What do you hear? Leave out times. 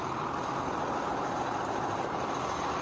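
International DT466 inline-six diesel engine of a 2005 International 4400 truck idling steadily.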